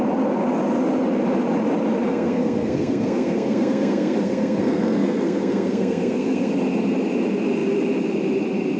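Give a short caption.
Six-car subway train arriving through the tunnel and running into the underground platform.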